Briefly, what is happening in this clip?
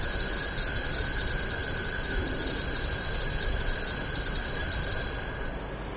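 Altar bell rung continuously during the elevation of the chalice at the consecration, signalling the elevation.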